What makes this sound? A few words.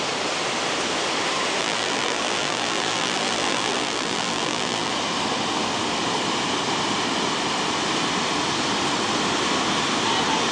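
ocean surf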